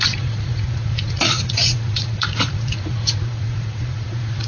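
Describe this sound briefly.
Spoon scraping shredded chicken into a pot of soup and stirring it: soft wet squishes with scattered light taps and clicks of the spoon against the stainless-steel inner pot, over a steady low hum.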